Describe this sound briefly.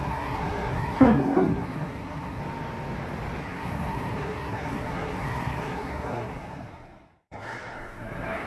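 Stationary steam engines running: a steady mechanical rumble and clatter.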